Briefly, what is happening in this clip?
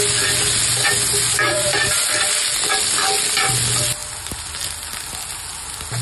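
Potato chunks and carrot slices sizzling in hot oil in a pan.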